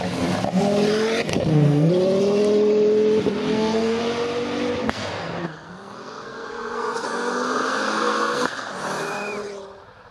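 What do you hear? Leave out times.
Audi 80 quattro rally car driven hard on gravel, heard in a run of separate passes: the engine revs rise and fall again and again through gear changes. The sound jumps abruptly between passes.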